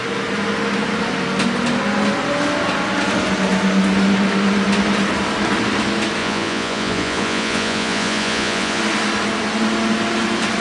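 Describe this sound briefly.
Cabin of an Irizar ie bus 12 battery-electric city bus under way: tyre and road noise with a steady electrical hum, and the drive's whine gliding up and down in pitch as the bus speeds up and slows.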